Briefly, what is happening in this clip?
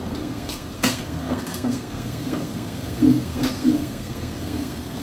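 Wooden spatula stirring and scraping frying ingredients and whole spices around a large aluminium pot, with irregular sharp knocks of the spatula against the pot's side over a steady sizzle of the oil.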